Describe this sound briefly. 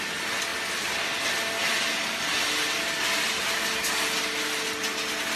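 Automatic horizontal hydraulic baler running, a steady mechanical clatter and hiss.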